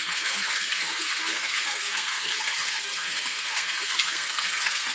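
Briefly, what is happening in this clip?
Steady, even hiss like running water, with a couple of faint clicks.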